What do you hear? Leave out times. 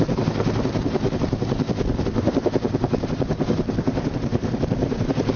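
Search and rescue helicopter hovering close overhead, its rotor beating fast and steady with no letup.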